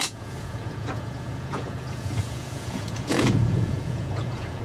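Motorboat engine running at low speed with a steady low hum while manoeuvring, with two short, loud noises, one right at the start and one a little past the middle.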